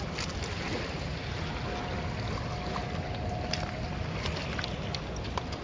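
Steady rush of fast-flowing river water, with wind on the microphone and a few small clicks.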